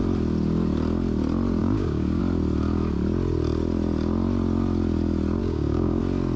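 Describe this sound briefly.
Yamaha WR250R's single-cylinder four-stroke engine running under way, its pitch wavering up and down with the throttle.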